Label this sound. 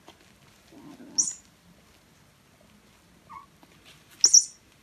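squeaky toy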